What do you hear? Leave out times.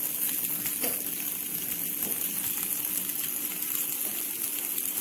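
Phare pieces sizzling in mustard oil in a kadhai just taken off the flame, a steady hiss that slowly dies down.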